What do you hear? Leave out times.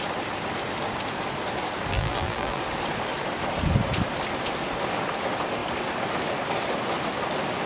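Hard rain falling into a swimming pool, countless drops hitting the water surface in a steady, dense hiss.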